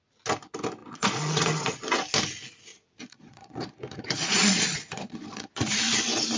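Clockwork tin toy tram: a few clicks as its key is wound, then its wind-up spring mechanism whirring, stopping and starting again about halfway through. The tram doesn't run well on it.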